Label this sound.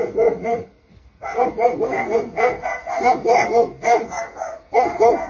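dog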